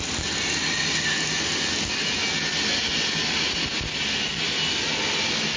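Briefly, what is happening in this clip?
Electric arc welding on steel plate: the arc gives a steady, continuous crackling hiss with no breaks.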